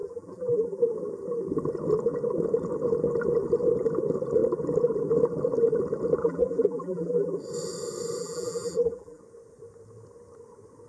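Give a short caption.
Scuba diver breathing through a regulator, heard from inside an underwater camera housing.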